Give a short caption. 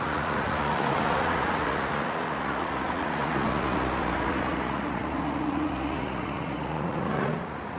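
Road traffic: cars passing on a town street.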